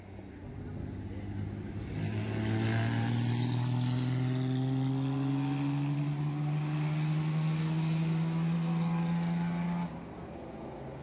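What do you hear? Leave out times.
Vintage sports racing car over 2.0 litres, its engine accelerating hard in one long pull with the pitch rising steadily.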